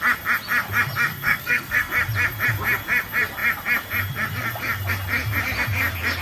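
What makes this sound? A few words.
duck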